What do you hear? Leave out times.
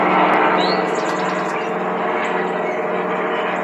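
Steady drone of an aircraft engine overhead, one even multi-toned hum that slowly grows quieter. Songbirds chirp over it.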